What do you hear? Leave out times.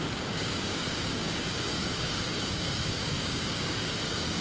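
Flexwing microlight's engine running at takeoff power, steady and loud under a heavy rush of wind over the open-cockpit microphone, through the takeoff roll and climb-out.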